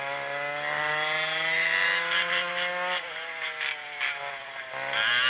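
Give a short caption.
Twin McCulloch two-stroke kart engines at full throttle.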